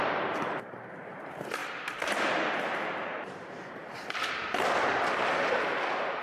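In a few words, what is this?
skateboard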